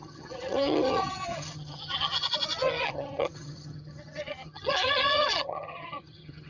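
Several goats bleating one after another, calls with a wavering pitch, the loudest a long bleat about five seconds in.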